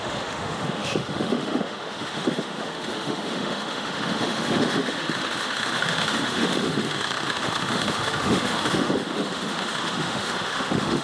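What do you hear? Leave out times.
KiHa 2004 diesel railcar running past on the yard track.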